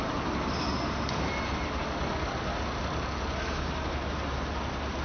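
Steady wind rumbling on the microphone over an even outdoor hiss, with a faint click about a second in.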